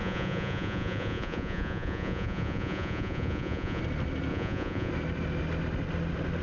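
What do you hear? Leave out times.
Engine of the moving vehicle carrying the camera, over heavy road and wind rumble.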